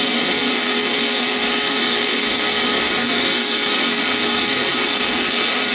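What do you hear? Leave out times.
AC TIG welding arc on aluminum, run from an AHP AlphaTIG 200X, buzzing steadily.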